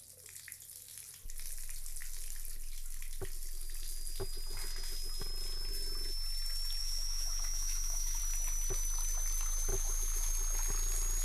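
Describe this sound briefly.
Tap water running into a bathroom sink, layered with a loud, deep drone that grows stronger and a thin high tone that slowly rises in pitch.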